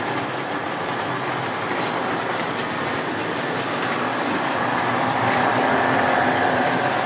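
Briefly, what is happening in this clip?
Model railway goods train running along sectional track.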